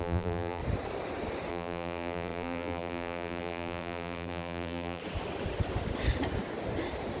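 Steady rushing noise of wind and surf on the beach, with low gusts buffeting the microphone.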